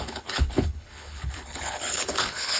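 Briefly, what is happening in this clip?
Cotton-gloved hands handling a basketball sneaker: fabric rubbing and scraping over the shoe's rubber, mesh and laces in irregular rustles. There are sharper scratches along the way.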